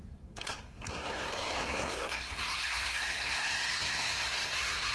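Toy front loader's gear mechanism whirring as it is worked by hand on the carpet: a sharp click under a second in, then a whir that rises in pitch and holds steady.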